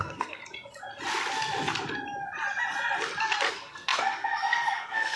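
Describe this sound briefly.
Roosters crowing several times in the background, mixed with rustling and clattering of plastic sacks and wood scraps being rummaged through by hand. A faint steady hum runs underneath.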